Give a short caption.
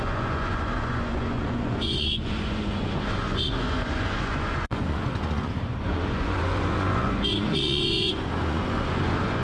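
Sport motorcycle engine running at city-traffic speed, its pitch rising and falling with the throttle.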